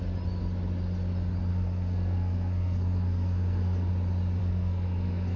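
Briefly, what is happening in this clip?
Commuter train's diesel locomotive idling, a steady low drone.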